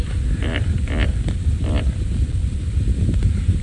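Hippopotamus calling: a series of short grunting honks about half a second apart in the first two seconds, then trailing off, over a low steady wind rumble.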